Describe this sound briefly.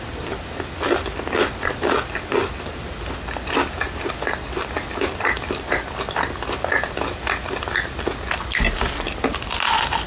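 A person biting into and chewing a piece of toasted panini bread.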